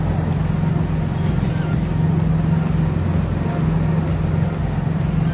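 Toyota Etios Valco engine idling steadily with the bonnet open, while an engine-flush cleaner is fed into it through a tube.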